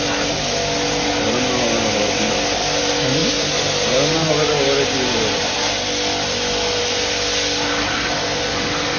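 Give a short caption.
High-pressure spray hissing steadily as it is played across the radiator core, swelling and easing as it moves, over a steady motor hum.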